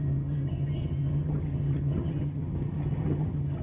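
Steady low rumble of a vehicle driving along a street, its engine and road noise heard from on board.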